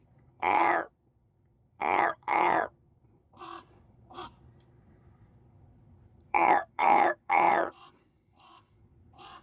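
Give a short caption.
Large black corvid calling over and over at close range.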